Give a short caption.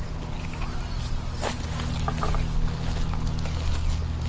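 A Doberman's mouth sounds: short wet clicks of licking and smacking its lips, coming in scattered runs, over a steady low hum.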